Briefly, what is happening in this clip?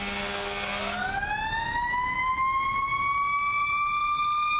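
Fire engine air horns blowing a steady chord.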